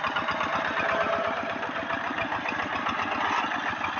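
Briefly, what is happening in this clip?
Two-wheel hand tractor's engine running steadily under load while pulling a plough.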